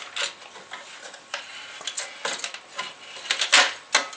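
Scattered clicks and knocks of the CD mechanism being worked loose and lifted out of a Denon DN-D4000 twin CD player's sheet-metal chassis, with two sharper knocks near the end.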